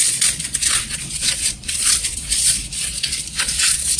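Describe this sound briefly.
Paint-loaded bubble wrap wrapped around the fingers, tapped again and again onto paper.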